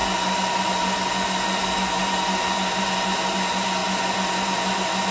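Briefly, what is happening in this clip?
Arista DCS-7124SX network switch's cooling fans running at high speed during boot: a steady whir with a low hum and a constant whine.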